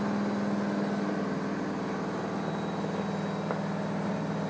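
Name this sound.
hum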